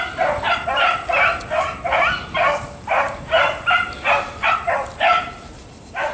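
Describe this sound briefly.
Pack of beagles baying in quick, repeated cries while running a rabbit on scent.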